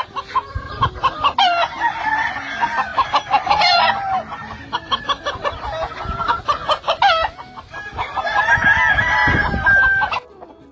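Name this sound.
rooster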